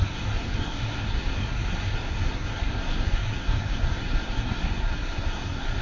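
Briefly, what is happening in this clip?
Steady engine drone heard from inside a moving vehicle's cabin, a constant low hum with fixed tones over it.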